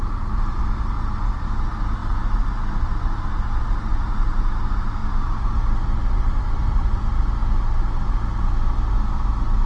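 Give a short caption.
Steady drone of a light aircraft's piston engine and propeller in level cruise flight, heard from inside the cockpit.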